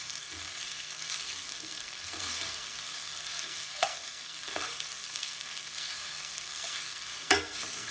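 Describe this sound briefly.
Chicken noodles with green peppers and onion stir-frying in a stainless steel pan: a steady sizzle as they are tossed, with a few sharp clicks from the metal utensil.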